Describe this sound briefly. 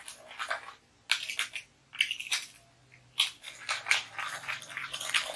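Metal spoon beating instant coffee, sugar and water in a ceramic bowl by hand: rapid, irregular clicking and scraping of the spoon against the bowl as the mixture is whipped to thicken into foam.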